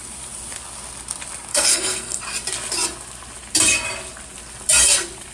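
A slotted metal spatula scrapes across the surface of a 1920s Wagner cast iron skillet three times, sliding under frying eggs that move freely on the seasoned surface. Between the scrapes there is a faint steady sizzle of eggs frying on low heat.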